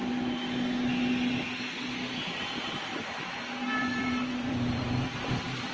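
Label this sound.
machine hum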